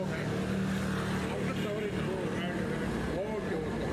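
Busy street ambience: passers-by talking over a steady engine hum from road traffic, with the hum fading out about halfway through.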